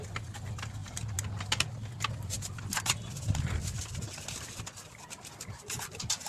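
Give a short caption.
Scattered light clicks and taps as a rusty office chair's steel seat plate, gas cylinder and base are handled and wiped with a rag.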